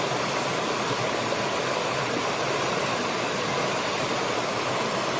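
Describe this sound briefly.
A large waterfall rushing, a heavy steady wash of water with a deep rumble.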